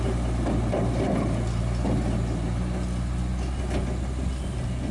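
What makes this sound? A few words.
truck engine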